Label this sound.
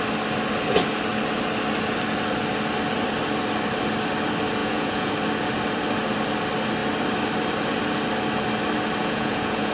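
mechanical hum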